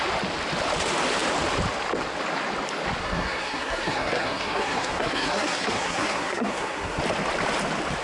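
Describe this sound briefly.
Fast river water rushing and splashing around a canoe running a rapid, with wind gusting on the microphone in short low jolts.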